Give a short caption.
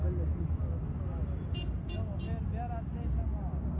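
Busy street ambience: a steady low rumble of road traffic and engines, with men's voices talking in the background.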